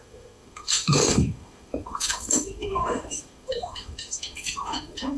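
A person eating with a spoon: a sharp clink about half a second in, then quiet chewing with many small wet clicks.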